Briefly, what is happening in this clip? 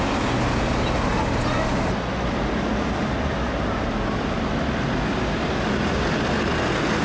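Street traffic.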